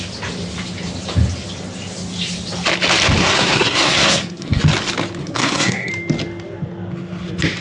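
Handling noises: rustling and crinkling with a few sharp knocks, and a short steady beep about five and a half seconds in.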